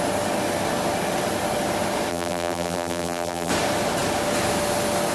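Steady running hum of the laser machine's fans and blowers, with a steady whine that stops near the end and a few faint ticks about three and a half seconds in.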